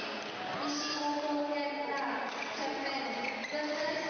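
People talking close by in a large echoing hall, with a few sharp knocks of badminton rackets striking the shuttlecock during a rally.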